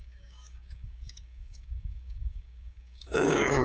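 A few faint keyboard taps over a low hum, then a man clears his throat loudly near the end.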